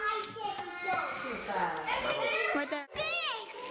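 Children's voices, talking and playing over one another in a small room. There is a brief break about three seconds in, followed by a high, swooping squeal.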